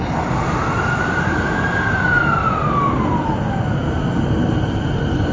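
JR 209 series electric train pulling away, its traction inverter giving a whine that rises in pitch for about two seconds, then falls away, over the low rumble of the train.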